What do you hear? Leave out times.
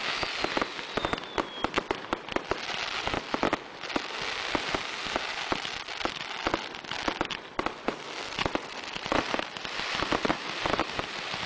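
Professional 1.3G display fireworks (aerial shells and cakes) going off in a dense barrage of overlapping bangs and crackles.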